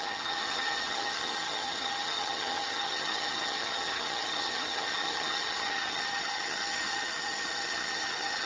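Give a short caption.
Electric mixer beating cheesecake filling of cream cheese, eggs and sweetener.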